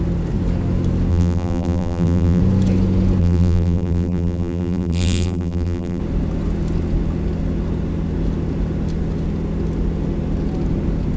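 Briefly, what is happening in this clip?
Car engine and road noise heard from inside the cabin while driving slowly: a steady low hum whose pitch shifts a few times.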